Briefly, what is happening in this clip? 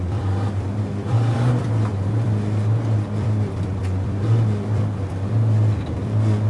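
Land Rover Defender Td5 race car's five-cylinder turbodiesel engine pulling hard, heard from inside the cabin.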